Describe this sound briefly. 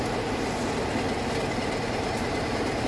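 Two Class 47 diesel locomotives' Sulzer twin-bank 12-cylinder engines running as the train pulls slowly away.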